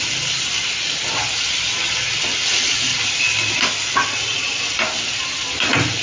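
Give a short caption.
Chopped onion, tomato and ginger sizzling in mustard oil in a kadhai while a metal spoon stirs them, being slowly fried on a low flame.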